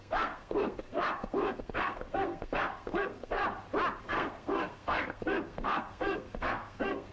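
A group of karate trainees shouting short rhythmic cries in unison as they drill, about two or three shouts a second, each falling in pitch.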